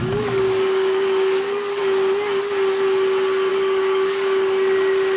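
Vacuum cleaner switched on, its motor whine rising to a steady pitch within about half a second, then running steadily as it sucks up drill shavings from around a freshly drilled hole in plywood and roadbed.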